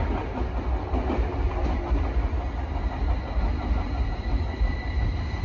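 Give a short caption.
Tokyo Metro Tozai Line commuter train pulling into the station and slowing.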